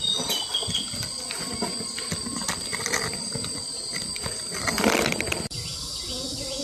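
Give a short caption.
Insects keeping up a steady high-pitched drone.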